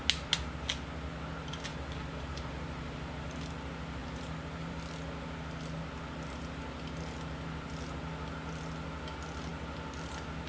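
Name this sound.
wrench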